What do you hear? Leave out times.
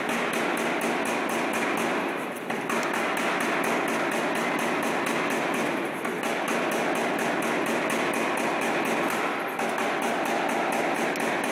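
Anyang 55 lb air power hammer striking a rapid, even train of blows with flat dies on red-hot 1.5-inch square steel bar, drawing it out to a taper.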